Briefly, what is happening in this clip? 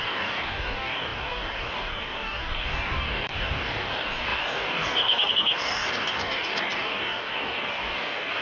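Steady outdoor hiss with scattered faint high bird chirps.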